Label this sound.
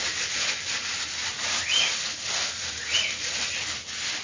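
plastic bag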